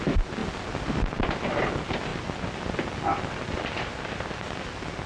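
Hiss and crackle of an old optical film soundtrack, with a few scattered knocks and clicks, the loudest about a second in.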